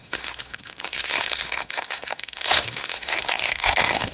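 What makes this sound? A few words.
foil wrapper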